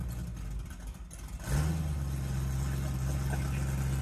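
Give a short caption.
Hot rod roadster's engine running at low speed as the car is driven slowly up and backed into the garage.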